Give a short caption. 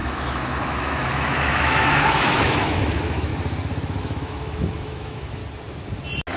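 Road traffic passing close by: lorries, cars and a bus, their engines swelling and fading as each goes past, with a vehicle horn honking among them.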